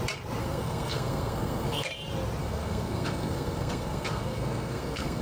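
Sharp clinks of utensils, roughly one a second, over a steady low rumble of street traffic.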